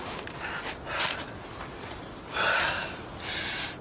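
A man breathing hard and winded from a steep uphill hike, with two audible breaths: a short one about a second in and a longer one near three seconds.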